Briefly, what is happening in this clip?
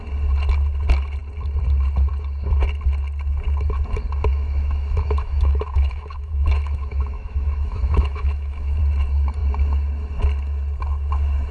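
Mountain bike rolling down a rough, rocky, leaf-strewn dirt trail, heard through a GoPro Hero 4: a constant low rumble with frequent clicks and rattles from the bike over the ground.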